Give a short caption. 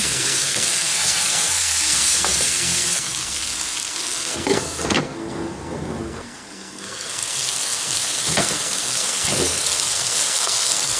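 Cubed boneless chicken sizzling in hot oil with fried onions in a non-stick pan.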